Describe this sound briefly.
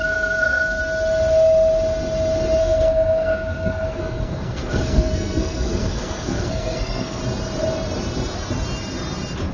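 Blackpool Centenary tram squealing as it runs, heard from inside the car. A loud, steady high squeal on two pitches fades and returns several times over the tram's running noise.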